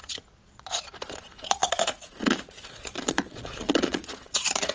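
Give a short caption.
Close-up crunching and chewing of hard ice cubes, a steady run of loud, irregular crunches.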